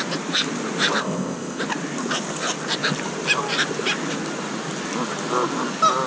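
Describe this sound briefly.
Canada geese honking in short repeated calls over a crowd of feeding birds, with many short sharp clicks and taps scattered throughout.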